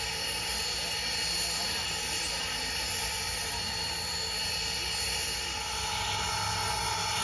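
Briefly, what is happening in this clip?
Norfolk and Western 475, a 4-8-0 steam locomotive standing under steam, giving off a steady hiss with a continuous whine over it.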